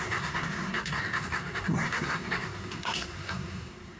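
Pastel pencil scratching on pastel paper in quick, short strokes, around ten a second, laying in dark fur. A single sharp click sounds a little after three seconds in.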